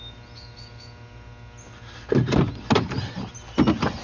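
A car's front passenger door being opened and a man climbing into the seat: a burst of clunks and thumps begins about halfway through and goes on to the end. Before it there is only a low background with a few faint bird chirps.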